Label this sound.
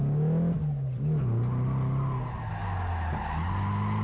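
car engine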